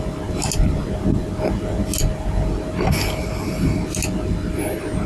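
Computer mouse button clicking, a handful of faint, sharp clicks spaced a second or two apart, some in quick pairs, over a faint steady hum.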